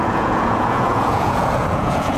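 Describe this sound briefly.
Jet airliner engines heard across the airfield, a steady rushing noise.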